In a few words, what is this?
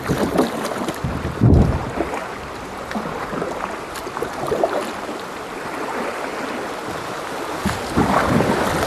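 river rapids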